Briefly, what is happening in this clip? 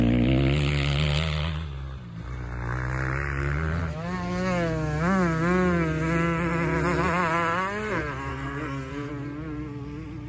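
Dirt bike engine revving up and down over and over as it is ridden round a motocross track.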